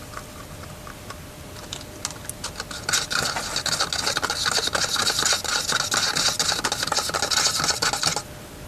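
Ferrous sulfate (iron vitriol) crystals being stirred into water in a plastic cup. A fast scraping rattle starts about two and a half seconds in and lasts about five seconds as the slow-dissolving crystals are worked in. Two sharp clicks come near the end.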